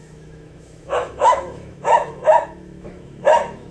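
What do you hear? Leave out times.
A dog barking.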